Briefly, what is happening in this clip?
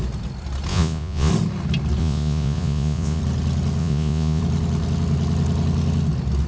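V8 engine of an AC Cobra replica running at low road speed while still cold and on its choke, heard from the open cockpit.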